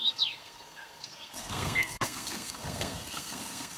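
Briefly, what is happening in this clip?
Small birds chirping.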